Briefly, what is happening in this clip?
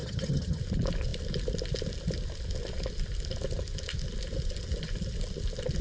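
Water noise picked up by an underwater camera.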